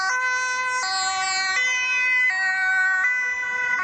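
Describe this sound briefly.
Dutch ambulance siren sounding as the ambulance drives on an emergency run, its tones switching back and forth between two pitches.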